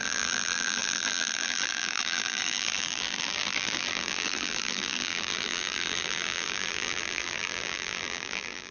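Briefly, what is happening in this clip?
Tomy Oliver battery-powered toy train's small electric motor and plastic gears whirring as it runs around the track, running slowly on an old battery.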